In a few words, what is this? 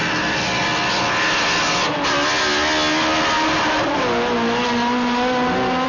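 race car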